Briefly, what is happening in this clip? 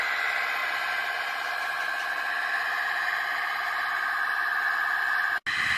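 RC model tractor's Benedini sound module playing a diesel tractor engine through a small onboard speaker, running steadily with slight rises and falls in pitch.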